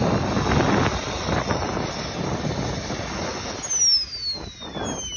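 Jet kart's small turbine engine running with a high whine over a loud roar. About three and a half seconds in it shuts down: the roar drops away and the whine falls steadily in pitch as the turbine spools down.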